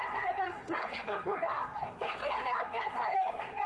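A young woman making a speech into a microphone, talking continuously.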